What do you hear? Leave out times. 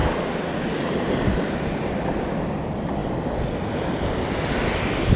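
Small waves washing onto a sandy beach, with wind rumbling on the microphone.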